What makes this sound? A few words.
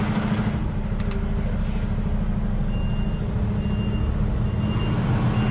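truck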